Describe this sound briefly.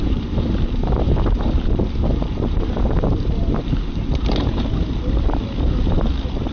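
Wind buffeting the microphone of a bike-mounted camera on a road bicycle riding at speed, over a steady low rumble of tyres on asphalt, with scattered small clicks and rattles.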